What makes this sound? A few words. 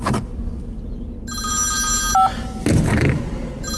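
telephone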